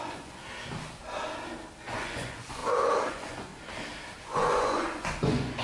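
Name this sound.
breathing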